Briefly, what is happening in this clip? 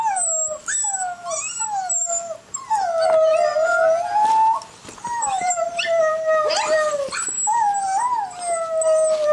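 A dachshund whining and howling, played back from a video through laptop speakers.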